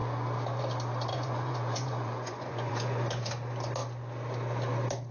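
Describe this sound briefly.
Newly installed NuTone bathroom exhaust fan motor running with a steady low hum and a rush of air.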